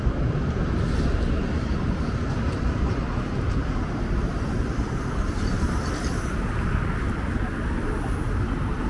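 Steady city street noise: a continuous traffic rumble and urban hum, with no single standout event.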